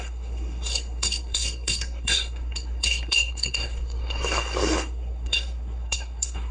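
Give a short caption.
Metal tongs clinking and tapping against a bowl and a griddle tray as food is picked up: many sharp, irregular clinks with a short ring, with a few brief softer rustling sounds between them.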